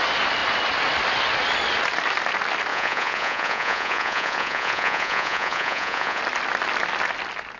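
Audience applauding, dense steady clapping that fades out near the end.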